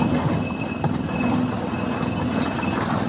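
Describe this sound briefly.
SANY hydraulic excavator's diesel engine running steadily under load, with a steady high whine, while it loads broken rock into a steel dump-truck body.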